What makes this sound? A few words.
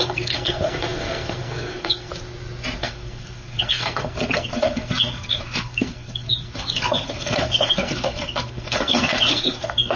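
chick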